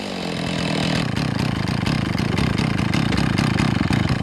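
Two-stroke chainsaw mounted on a chainsaw mill, idling steadily with the throttle released at the end of a cut.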